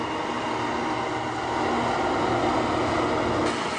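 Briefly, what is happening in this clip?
Union Pacific freight train crossing a steel trestle.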